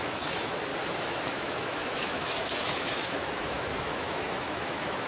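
Valley stream water rushing steadily, with a few short rustles in the first half.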